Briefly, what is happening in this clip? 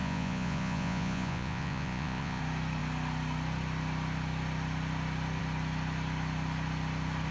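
AGT Industrial QH12R mini excavator's engine running steadily while the boom and bucket are worked.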